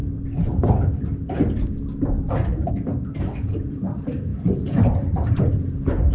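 Water slapping and lapping against a Stabicraft's aluminium hull, with irregular knocks and rattles from tackle being handled. A faint steady hum runs underneath.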